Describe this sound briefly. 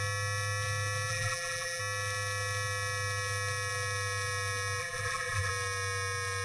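Electromagnetic switching whine of a Times Electric VVVF traction inverter on a Tianjin Metro Line 8 train, picked up by an inductor coil rather than a microphone. It is in synchronous wide three-pulse mode: a cluster of steady whining tones gliding slowly down in pitch over a steady low hum.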